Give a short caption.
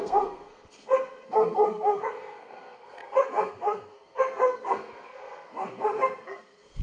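A dog barking in quick bouts of several barks, about six bouts with short pauses between.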